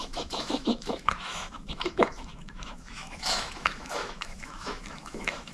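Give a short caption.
Chihuahua chewing and gnawing roast chicken, a run of small irregular mouth clicks and crunches.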